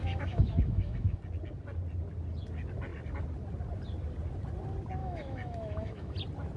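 A flock of mallard ducks, many of them young, quacking and calling while feeding on scattered oats, with short calls coming throughout over a low background rumble. A single thump sounds about half a second in.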